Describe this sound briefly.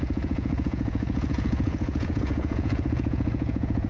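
Dirt bike engine running steadily under throttle on a trail, heard from the rider's own bike.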